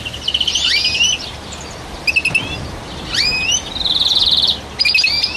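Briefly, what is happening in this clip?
Small finches calling in an aviary: many quick chirps that slide down in pitch.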